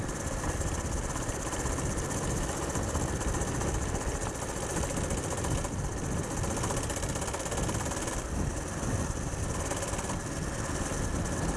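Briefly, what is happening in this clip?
Homemade go-kart's small four-stroke engine running under way, a loud, steady rattling drone heard from the driver's seat, dipping slightly a couple of times as the throttle eases.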